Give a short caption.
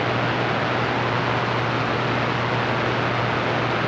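CB radio receiver giving loud, steady static hiss with a low hum, as on an open carrier.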